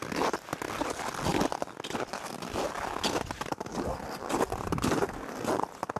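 Boots fitted with traction spikes crunching on packed, icy snow in an irregular walking pace, with crackly, scrunching steps.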